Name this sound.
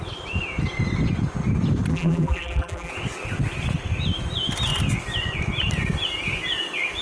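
chirping animal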